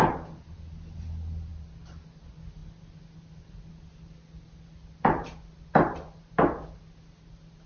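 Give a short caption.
A paint-coated plastic bottle cap stamped down onto paper on a table, making a series of sharp taps.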